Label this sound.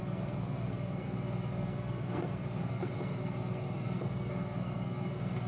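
machine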